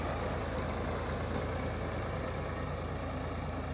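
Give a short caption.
Ford 3610 tractor's three-cylinder diesel engine running steadily while it drags a rear blade through loose sandy soil. It grows gradually fainter as the tractor moves away.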